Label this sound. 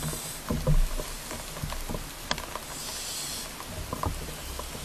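barn owl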